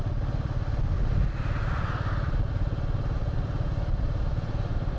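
Motorcycle running steadily while riding along a road, heard from on board: a steady low engine rumble.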